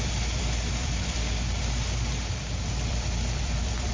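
Beef tenderloin sizzling steadily as it sears in hot bacon grease in a smoking cast iron pan, a continuous hiss with a low steady hum underneath.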